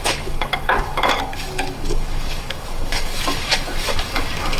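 Shop press with a hydraulic bottle jack being worked to press a wrist pin through a piston and connecting rod. Its handle and the steel parts give scattered metal clicks and knocks, then one loud ringing metallic clank near the end.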